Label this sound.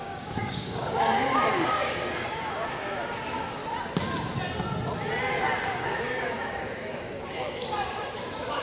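players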